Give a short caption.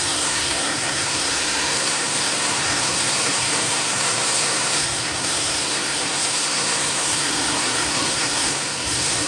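Mytee Lite 8070 carpet extractor running steadily, its vacuum motor pulling shampoo and water back up through the wand from carpet floor mats.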